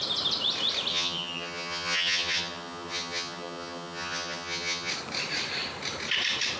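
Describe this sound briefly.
Wild songbirds singing: repeated short whistled phrases and quick trills.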